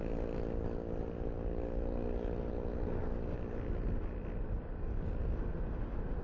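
Yamaha NMAX 155 scooter's single-cylinder engine droning at a steady cruising speed of about 50 km/h, under a constant rumble of wind on the microphone. The engine's hum fades about three and a half seconds in, leaving mostly wind and road noise.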